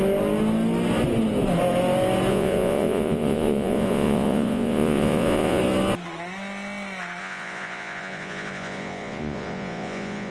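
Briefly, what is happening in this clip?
Honda VTEC four-cylinder engines heard from inside race and rally cars, revving hard and climbing in pitch through the gears, the pitch falling back at each upshift.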